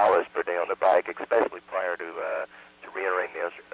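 A crew member speaking over the shuttle's space-to-ground radio link. The voice sounds narrow and telephone-like, with a steady low hum underneath and a short pause about three quarters of the way through.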